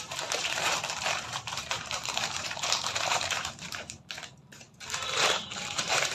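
Thin plastic polythene packaging crinkling and rustling as it is handled, coming and going unevenly, with a brief lull about four and a half seconds in.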